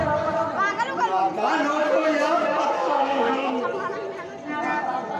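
Speech: men's voices talking.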